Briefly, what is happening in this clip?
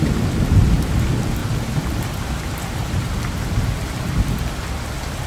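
Steady rain with low rolls of thunder.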